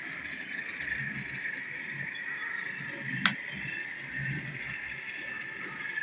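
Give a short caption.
Battery-powered Hit Toys Duncan toy engine running along plastic track, its small electric motor whirring steadily at a high pitch while the wheels and the truck behind it rattle over the track.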